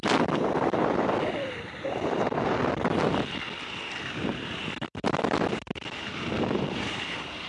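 Wind rushing over a handheld phone microphone at speed, mixed with the rolling of 110 mm MPC inline speed skate wheels on pavement, swelling and easing every second or two.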